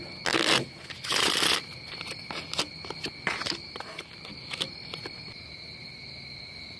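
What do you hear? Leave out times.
A deck of playing cards being shuffled by hand.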